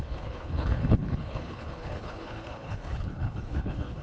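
Motorcycle engine running steadily under way, with uneven wind rumble on the microphone and a brief knock about a second in.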